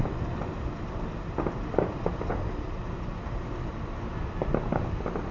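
Distant fireworks going off in a string of short, sharp bangs and pops, loudest in a cluster at the start, with more around the middle and near the end, over steady background noise.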